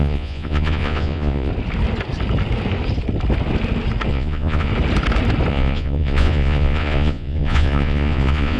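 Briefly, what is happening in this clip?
Mountain bike riding down a dirt trail: wind rumbling on the microphone over the tyre noise, with frequent knocks and rattles from the bike over bumps.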